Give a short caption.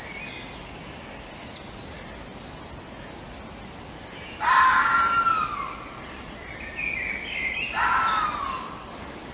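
Red fox screaming.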